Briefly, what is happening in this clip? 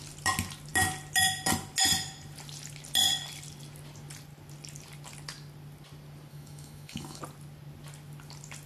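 Metal fork clinking against a ceramic bowl while tossing spaghetti in tomato sauce.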